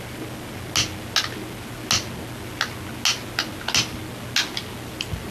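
Trigger of a long-nose utility lighter clicked over and over, about nine sharp, irregularly spaced clicks, followed by a brief mumble near the end.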